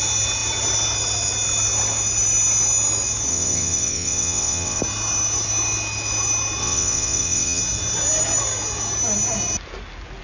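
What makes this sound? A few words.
RC car motor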